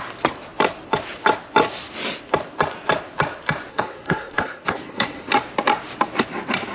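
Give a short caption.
Council Tool hunter's hatchet chopping knots off an air-dried, debarked Douglas fir branch.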